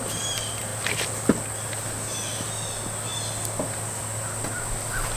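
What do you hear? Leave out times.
A tri-fold foam mattress being folded up in a car's cargo area: soft rustling and scuffing of fabric and foam, with a few light knocks.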